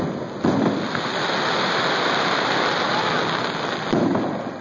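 Aerial fireworks shells bursting: a sharp bang just under a second in and a louder one about four seconds in, with a steady hiss between them.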